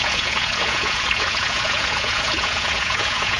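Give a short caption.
Overflow water from an aquaponics bed trickling and splashing steadily as it runs off the edge of a board and drips back down into the tank below.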